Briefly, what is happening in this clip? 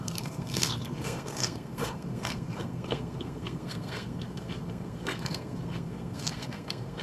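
Close-miked chewing and crunching of crisp romaine lettuce salad, with many small irregular crunches. A few sharp clicks from a metal fork against the glass bowl.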